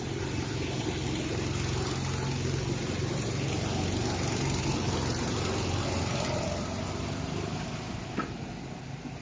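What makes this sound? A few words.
go-kart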